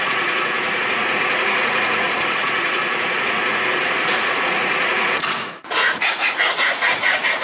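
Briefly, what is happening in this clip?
Power tools working spring steel.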